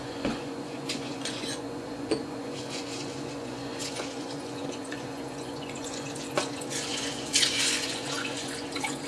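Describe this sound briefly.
A shaken drink poured from a metal cocktail shaker over ice into glasses: faint trickling of liquid with a few light clicks.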